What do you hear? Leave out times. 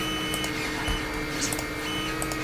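Computer running under a GPU render load: a steady electrical hum and whine, with higher whine tones that switch on and off.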